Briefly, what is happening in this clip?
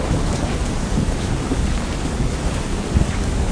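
Steady rain falling on an umbrella.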